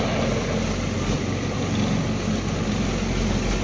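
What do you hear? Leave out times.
Backhoe's diesel engine running steadily, its speed holding constant with no revving.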